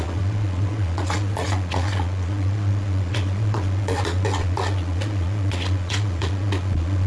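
A spoon scraping and tapping against a plastic bowl and plate, making irregular light clicks in several short clusters, over a steady low hum.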